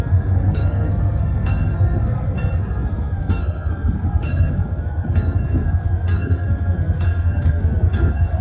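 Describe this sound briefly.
EMD FP45 diesel-electric locomotive (20-cylinder EMD 645 engine) rumbling steadily as it approaches.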